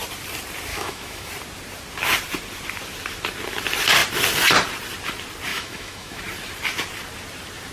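Handling of beige open-toe stockings being pulled over and off a foot and leg: soft fabric rustles, with two louder swishes about half a second apart near the middle.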